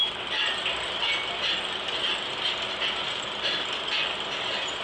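Machinery of an 1880s steam-powered circular sawmill running, with uneven sharp metallic clicks about two a second over a steady hiss.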